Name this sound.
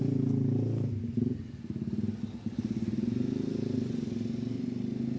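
motorcycle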